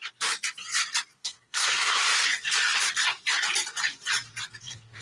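Sheets of sublimation transfer paper and blowout paper rustling and crinkling as they are handled around a freshly heat-pressed lure: a string of short rustles, with a longer one about one and a half seconds in.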